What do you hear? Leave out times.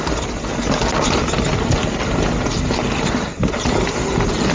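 A mountain bike descending rough trail at speed: tyres rolling and the bike rattling and knocking over rocks and roots in a steady run of clatter.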